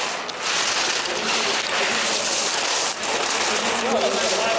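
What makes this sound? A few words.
skis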